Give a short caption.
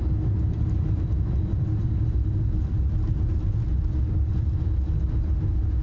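Jet airliner cabin noise while taxiing.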